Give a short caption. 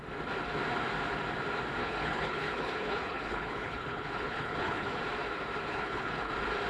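Motorcycle engine running steadily under way, with wind rushing over the microphone.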